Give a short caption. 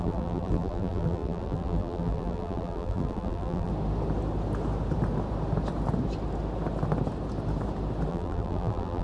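Hoofbeats of a show jumper cantering on a sand arena, over a steady low background rumble.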